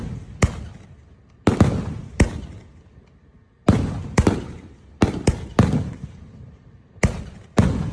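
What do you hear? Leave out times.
A big-bore 36-shot, 500-gram consumer firework cake firing shell after shell.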